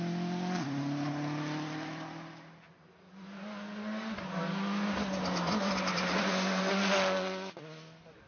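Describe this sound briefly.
Rally cars racing past one after another, three separate pass-bys, each swelling and fading. The engines rev hard through the gears, with pitch dropping on lifts and downshifts and climbing again under acceleration.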